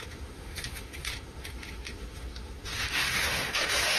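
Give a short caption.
Mostly near silence with scattered faint ticks.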